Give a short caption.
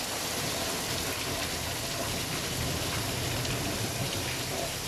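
Steady rain falling and splashing, with water streaming down off a roof edge.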